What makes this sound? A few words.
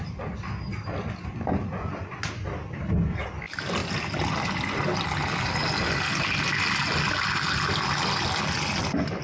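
water tap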